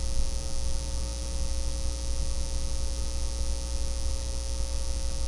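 Steady low electrical hum with a faint hiss and a few faint steady tones: room tone with nothing else happening.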